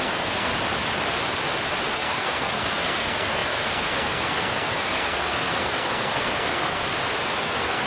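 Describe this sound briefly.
Heavy rain falling steadily on water: an even, unbroken hiss.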